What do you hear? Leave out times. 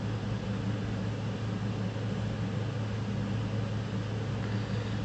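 Steady low machine hum with a constant hiss underneath, unchanging throughout.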